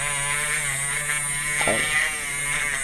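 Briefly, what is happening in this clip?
A battery-powered bead reamer with a cut burr tip buzzes as it sands the cut end of a metal ear wire smooth. Its pitch wavers as the wire presses on the burr.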